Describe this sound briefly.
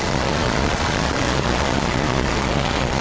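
Two-stroke go-kart engine at speed, its pitch rising on the straights and dropping into corners several times over, with wind noise on the microphone.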